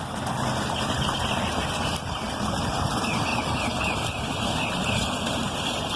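Steady splashing and trickling of water from a garden fish pond's small waterfall and fountain jet.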